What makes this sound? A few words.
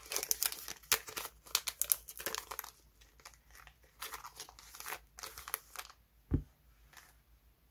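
plastic packaging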